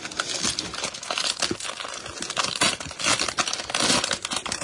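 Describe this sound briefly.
Plastic trading-card pack wrappers being torn open and crumpled by hands in thin plastic gloves.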